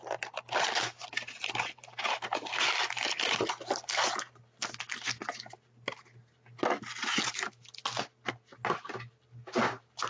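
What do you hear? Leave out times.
Trading-card boxes and packs being handled and opened by hand: irregular bursts of tearing, crinkling and rustling of cardboard and wrapper, with short pauses between.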